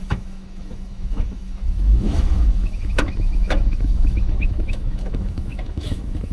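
Campervan engine running, with a low rumble that swells about two seconds in, a steady hum, and scattered knocks and clicks.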